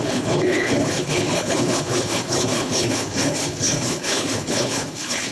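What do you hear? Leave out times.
Hand saw cutting through gypsum board in quick back-and-forth strokes.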